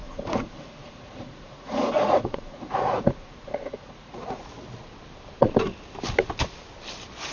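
Rustling and scraping handling noise from a moving handheld camera, then a few sharp clicks or knocks from about two thirds of the way through.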